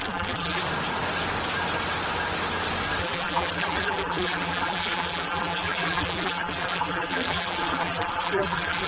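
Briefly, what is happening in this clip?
Gold-mining trommel plant running: a steady clatter and rush of gravel and water tumbling through the rotating screen drum, over the low hum of its engine.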